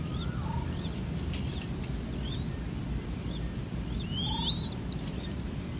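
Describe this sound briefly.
A steady high insect drone, with short rising chirps from small birds scattered through it and a low rumble underneath.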